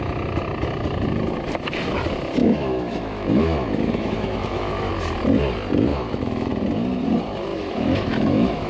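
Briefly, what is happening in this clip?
Enduro dirt bike engine under hard throttle, its pitch rising and falling again and again as it is revved and eased off.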